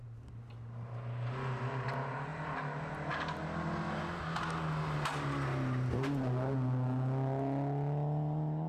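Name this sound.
car engine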